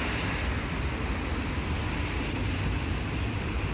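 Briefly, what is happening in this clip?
Wind buffeting the microphone.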